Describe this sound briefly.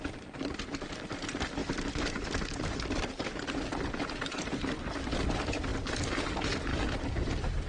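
Mountain bike riding down a rough dirt trail: wind rumbling on the camera microphone, with the tyres, chain and frame rattling and clattering over bumps and rocks.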